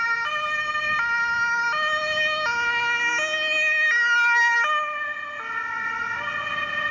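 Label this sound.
siren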